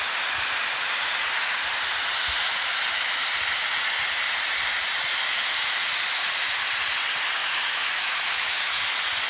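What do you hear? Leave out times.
Steady rushing hiss of hot spring water flowing out of the spring source and through its open channels and pipes.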